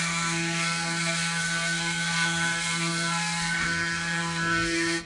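Electric shaver running against the chin with a steady buzz, which cuts off abruptly about five seconds in. Two short faint beeps follow near the end.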